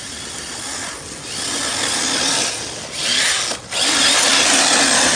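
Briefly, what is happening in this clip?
Arrma Typhon 6S 1/8-scale RC buggy's brushless electric motor whining as the buggy drives over thick grass.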